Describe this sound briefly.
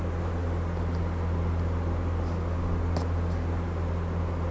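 A steady low hum, with a few faint taps and clicks from a phone box being opened.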